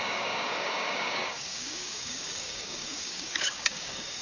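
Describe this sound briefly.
Heat gun on its low setting blowing steadily: a continuous hiss with a faint motor whine.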